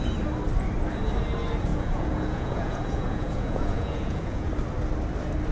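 Pedestrian street ambience: background voices of passers-by and hard footsteps clacking on the pavement, with scattered short clicks.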